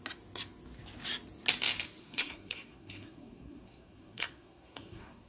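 Stainless steel spoon stirring thick yogurt and scraping and clicking against the sides of a plastic yogurt cup: a series of short clicks, the loudest cluster about one and a half seconds in.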